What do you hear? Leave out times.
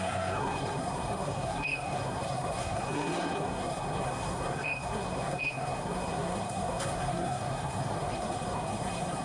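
Laser engraving machine running with a steady hum. Its drive motors whine up in pitch and back down as the laser head travels.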